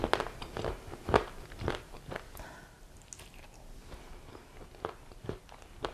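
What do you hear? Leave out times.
Biting into and chewing a frozen vanilla ice cream bar loaded with crushed chocolate-and-peanut candy bar.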